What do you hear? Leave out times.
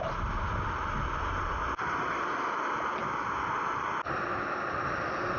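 Backpacking canister stove (integrated pot system on a Coleman butane gas canister) burning with a steady hiss.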